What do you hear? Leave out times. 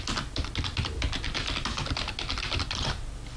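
Typing on a computer keyboard.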